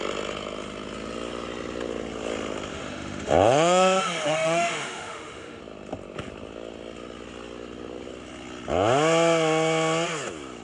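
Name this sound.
chainsaw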